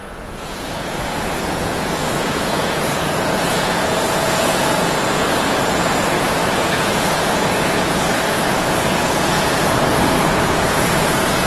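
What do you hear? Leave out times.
Jet engines of a Thai Airways Airbus A330 at takeoff thrust: a steady rush of engine noise with a faint steady whine.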